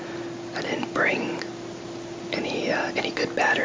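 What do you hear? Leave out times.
A person whispering close to the microphone in short phrases with brief pauses, over a faint steady hum.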